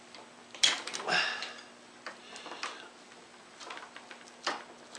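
Pliers gripping and twisting a stainless steel locking strap around a heat-wrapped exhaust pipe: irregular sharp metal clicks and short scrapes, loudest in a cluster about a second in. The strap is at about as tight as it will go.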